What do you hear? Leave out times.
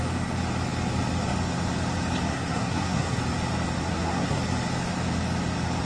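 Caterpillar D5M XL crawler dozer running and travelling, its diesel engine working steadily with a few sharp clanks from the moving tracks.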